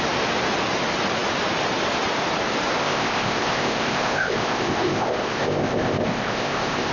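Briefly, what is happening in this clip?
Victoria Falls: a loud, steady rush of falling water and spray.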